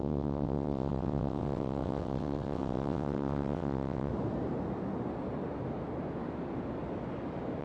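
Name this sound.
surf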